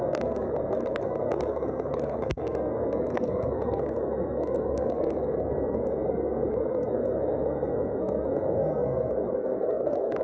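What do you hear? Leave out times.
Fire engine's diesel engine running steadily, with many short taps of rain drops over it.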